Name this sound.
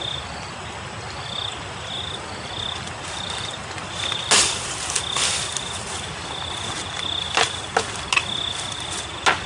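insect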